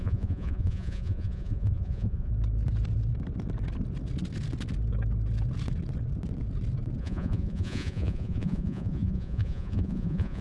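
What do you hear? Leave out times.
Inside a car.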